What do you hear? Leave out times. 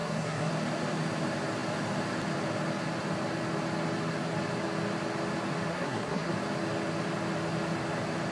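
Light turbine helicopter, a Bell 206 JetRanger type, running on the ground with its main rotor turning slowly: a steady, even engine hum and whine with a low drone beneath, holding the same pitch and level throughout.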